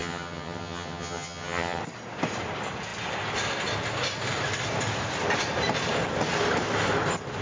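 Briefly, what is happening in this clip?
Intermodal container cars of a freight train rolling steadily past close by: wheels running on the rails with a constant clicking over the rail joints and brief high-pitched wheel squeals now and then.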